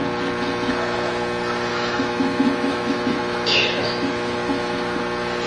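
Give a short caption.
Steady electrical mains hum, with faint handling sounds of wet clay being worked by hand.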